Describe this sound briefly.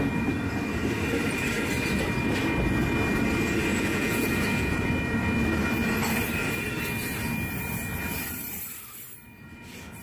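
Double-stack intermodal freight train rolling past.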